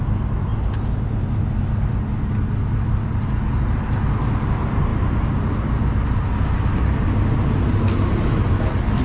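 Steady low engine rumble with road traffic noise.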